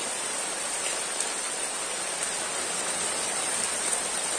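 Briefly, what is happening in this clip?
Steady rain falling on leaves and a muddy forest track.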